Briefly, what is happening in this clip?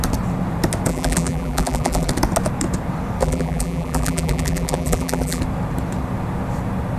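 Typing on a computer keyboard: irregular keystrokes in short runs.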